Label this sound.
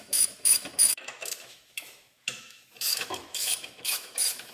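ratchet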